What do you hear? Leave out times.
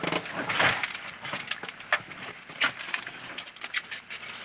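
Tractor-mounted backhoe digging in stony ground: the tractor's engine runs steadily while the steel bucket scrapes and knocks against rocks, with clusters of sharp rattling stone impacts as each scoop bites and is lifted.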